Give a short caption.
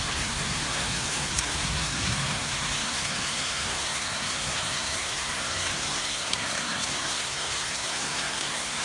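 Heavy summer rain falling steadily on oak leaves and a lawn, an even hiss.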